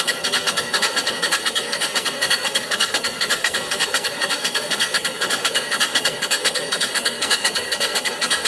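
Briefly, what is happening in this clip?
Live steam mill engine (single-cylinder box bed engine, 3-inch bore by 4-inch stroke, with a flyball governor) running steadily under steam, its exhaust beating in a fast, even rhythm.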